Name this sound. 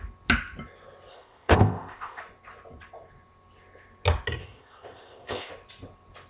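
pot and spoon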